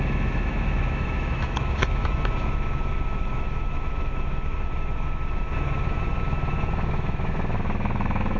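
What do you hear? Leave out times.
Helicopter turbine engine and rotor running steadily in flight, heard from inside the cabin: a constant low drone under a few steady whining tones. The tone of the drone shifts abruptly a few times.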